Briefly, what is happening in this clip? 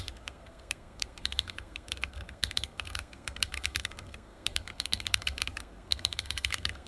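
Typing on a Corne split mechanical keyboard with lubed Polar Holy Panda tactile switches in an acrylic sandwich mount, under PBT OEM keycaps: quick runs of keystroke clacks with brief pauses between bursts.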